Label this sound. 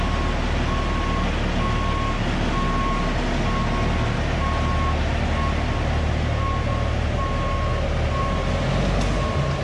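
truck engine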